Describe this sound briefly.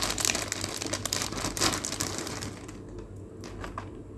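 Clear plastic jewellery packet crinkling as it is handled and opened, with a few sharper crackles.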